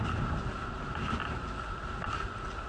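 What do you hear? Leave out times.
A moving wheelchair, heard from a camera mounted on it: a steady high whine runs throughout over a low rumble, with scattered rattles and knocks from bumps in the pavement.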